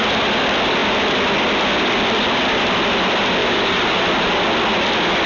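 Pack of NASCAR stock cars' V8 engines running at full throttle past the grandstand, a very loud, steady, dense engine noise that nearly overloads the microphone.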